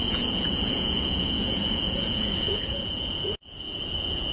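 Crickets chirping in a steady, high trill. About three and a half seconds in, the sound drops out to silence for a moment, then picks up again.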